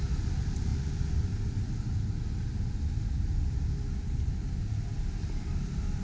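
Outdoor street ambience: a steady low rumble with no distinct events.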